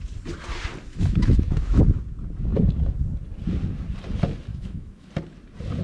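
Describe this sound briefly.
Plastic snow shovels scraping heavy, wet snow off a concrete slab and tipping it into a plastic jet sled: irregular scrapes and dull thuds of snow landing, with footsteps.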